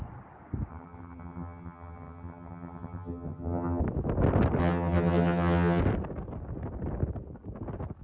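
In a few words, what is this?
wind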